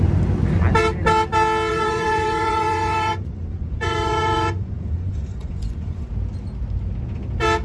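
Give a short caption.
Inside the cab of a Volvo multi-axle bus: the engine and road noise drone steadily at speed.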